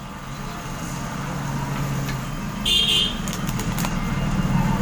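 Low steady rumble of a running motor vehicle, growing louder, with a brief high-pitched toot about three seconds in and a few sharp clicks just after.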